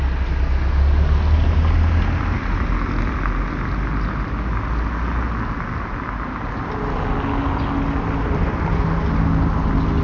Soundscapes > Urban
250725 08h50 Albi Cathedral SW fountain OKM1
Subject : The drinking fountain SW of the cathedral, facing north to the cathedral. Date YMD : 2025 July 25 Location : Albi 81000 Tarn Occitanie France. Soundman OKM1 Binaural in ear microphones. Weather : Light grey sky (with small pockets of light). A few breezes About 16°c Processing : Trimmed and normalised in Audacity.